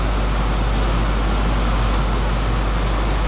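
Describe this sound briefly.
Table tennis ball clicking on the table and off the bats in two spells of rapid hits, with a few short high squeaks among them, over a steady low hum.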